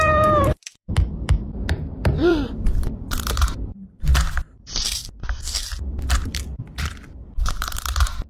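A cat meows once near the start, with a slight fall in pitch, and gives a shorter meow about two and a half seconds in. Then come bursts of sharp crackling and crunching as eggshell is cracked and picked off an egg.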